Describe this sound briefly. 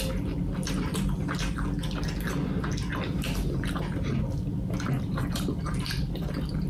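Two people slurping and chewing pho noodles, with many short, sharp wet clicks scattered throughout.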